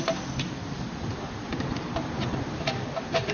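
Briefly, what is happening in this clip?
Screwdriver turning the parking-brake shoe adjuster wheel through the access hole in a rear brake disc.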